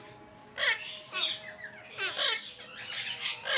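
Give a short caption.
Alexandrine parakeets calling: a rapid string of loud, harsh squawks and chatter, many of the calls sweeping quickly downward in pitch.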